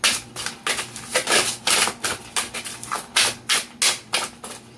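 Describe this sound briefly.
Tarot cards being shuffled by hand.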